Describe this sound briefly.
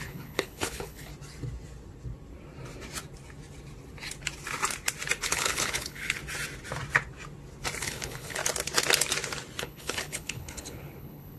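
Zippo lighter packaging handled by hand: a cardboard box opened and a plastic bag crinkled, with scattered clicks and taps.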